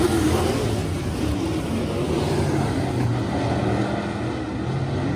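Race car engine running, a loud steady drone whose pitch rises and falls slightly.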